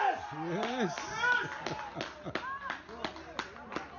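Spectators at a football match shouting in excitement, then a few people clapping in sharp, irregular claps, several a second, from about a second in.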